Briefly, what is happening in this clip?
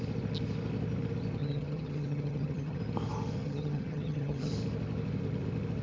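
Johnson 9.9 hp outboard motor running steadily at low speed, pushing the boat along slowly. Birds chirp now and then over it.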